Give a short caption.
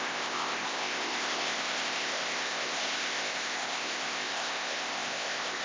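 Steady, loud rush of a small waterfall, stream water cascading down a rock slab.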